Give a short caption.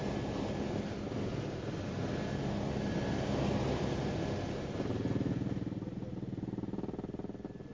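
Helicopter heard from inside the cabin: steady engine and rotor noise with a thin high whine over a rush of air.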